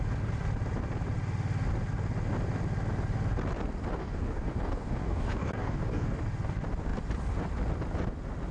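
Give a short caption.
Cruiser motorcycle engine running at road speed, with heavy wind noise on the microphone.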